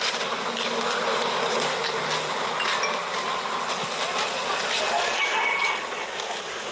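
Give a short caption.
Steady rushing noise with many small clicks and rubs, from a handheld phone's microphone being jostled as its holder walks.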